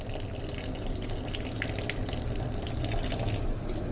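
Kitchen tap running as ají gustoso peppers are rinsed under it, with a few light clicks of handling.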